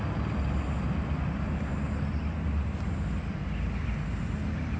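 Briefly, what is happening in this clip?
Steady low outdoor rumble.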